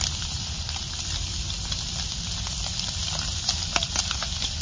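Split conger eel fillets frying in a nonstick pan on a portable butane stove: a steady sizzle with scattered small pops of spitting fat.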